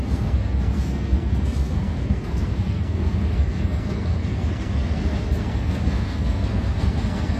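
Ore train rolling across a steel railroad bridge: a steady low rumble of the cars, with the train's distributed power locomotive drawing near.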